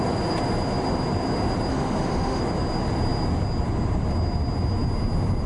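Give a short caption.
Twin turbofan engines of a Cessna Citation Mustang heard from inside the cabin.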